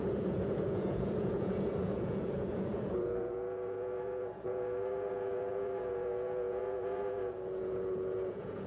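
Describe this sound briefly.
Shay geared steam locomotive running past.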